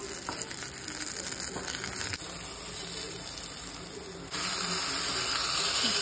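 Hot oil sizzling as coconut pieces and curry leaves fry in a small pan for a tempering. About four and a half seconds in, the sizzle turns suddenly louder as the hot tempering is ladled onto the beef roast.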